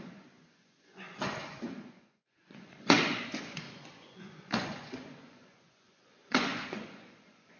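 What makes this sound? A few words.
ball impact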